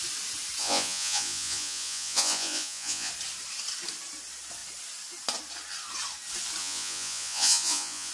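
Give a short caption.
Fish pieces and spring onions frying in oil in a karahi with a steady sizzle, while a metal spatula stirs them, scraping and knocking against the pan several times.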